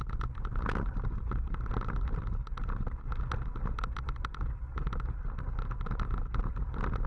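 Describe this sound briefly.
Ride noise picked up by a bike-mounted action camera on a mountain bike rolling over a dirt forest singletrack: a continuous heavy rumble of wind on the microphone and tyres on dirt, with frequent sharp rattles and knocks as the bike and camera mount jolt over bumps.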